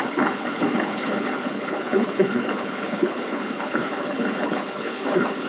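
16mm film projector running with a steady mechanical clatter, under faint bits of the film's soundtrack.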